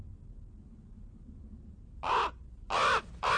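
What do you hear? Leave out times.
Crow cawing: two short caws.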